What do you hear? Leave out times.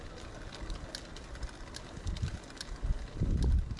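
Wind buffeting the microphone of a camera on a moving bicycle, a steady low rumble with scattered light ticks and rattles from the bike rolling over brick paving.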